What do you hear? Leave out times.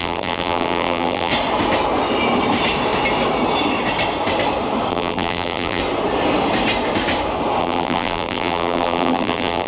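Freight train of container flat wagons rolling past, its wheels clacking over rail joints in a steady stream of clicks over a continuous rumble.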